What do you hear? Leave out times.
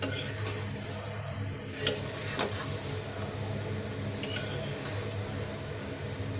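Steel spatula scraping and tapping against a small iron kadai as raw mango pieces are stirred in a bubbling, sizzling sugar syrup. The scrapes come at uneven intervals.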